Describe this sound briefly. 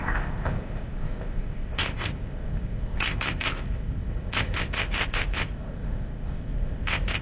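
Camera shutters firing in rapid bursts: four separate runs of quick clicks, each several frames long, from still cameras.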